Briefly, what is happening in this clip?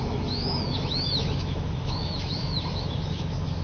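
Small birds calling: many short, high, arching chirps repeated throughout, over a steady low background hum.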